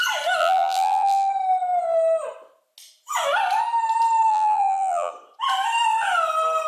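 English cocker spaniel howling: three long howls with short breaks between them, each dropping in pitch at its end. The howling of a dog left alone, a sign of its separation anxiety.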